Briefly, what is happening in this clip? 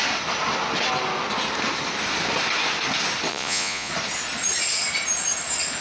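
Pakistan Railways express passenger coaches rolling slowly past, their steel wheels clacking unevenly over rail joints.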